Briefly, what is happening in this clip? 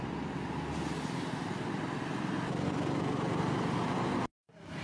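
Steady outdoor rumble of road traffic.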